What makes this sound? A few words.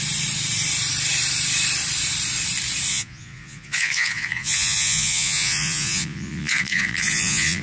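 spray can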